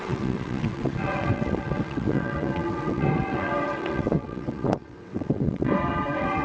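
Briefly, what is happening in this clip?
Several church bells of Telšiai Cathedral ringing together in a continuous peal, their different pitches overlapping and struck again and again.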